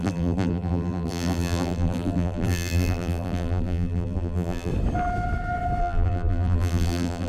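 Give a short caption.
Steady rumble and clatter of the Rajdhani Express running at speed, heard from inside the coach.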